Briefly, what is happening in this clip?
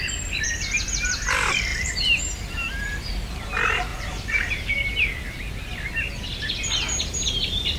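Several birds singing at once, a dawn chorus of overlapping whistled phrases and rapid trills. A few sharp clicks or knocks cut in.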